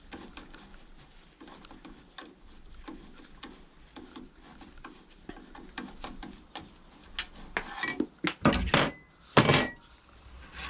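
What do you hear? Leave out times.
Irregular metallic clicks, clinks and knocks of hand tools and parts against a Peugeot 103 Vogue moped engine's crankcase held in a bench vise during teardown.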